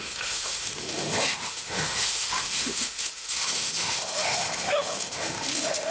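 Puppies play-fighting on gravel: paws scuffling and scattering the stones, with a few short puppy yips, the clearest about four and a half seconds in.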